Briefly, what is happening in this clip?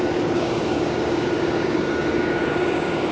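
Clicks and knocks of the pickup's door and keys.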